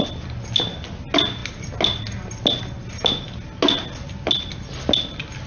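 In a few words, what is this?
metronome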